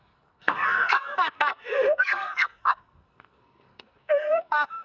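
Teenage boys laughing hard, with high-pitched shrieking cackles, in two loud bouts: the first from just under a second in to about three seconds, the second from about four seconds in, broken into quick ha-ha pulses.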